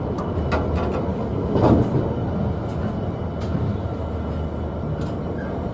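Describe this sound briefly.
Train running along the track: a steady rumble with scattered sharp clicks from the wheels and a faint high wheel squeal.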